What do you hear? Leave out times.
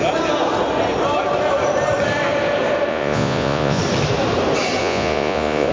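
Futsal play in a reverberant sports hall: players' voices calling out over a steady din.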